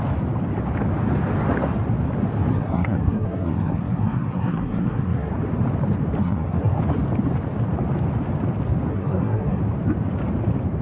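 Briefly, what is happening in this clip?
Steady wind noise on the microphone: a low rumble and hiss that keeps going without a break.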